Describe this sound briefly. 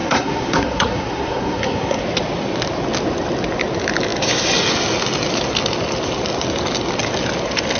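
Eggs frying in a camp frying pan.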